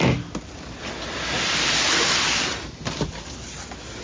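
Cardboard shipping box being opened by hand: a couple of sharp knocks near the start, then a hiss that swells and fades over about a second and a half as the box is pulled at, and a few light taps near the end.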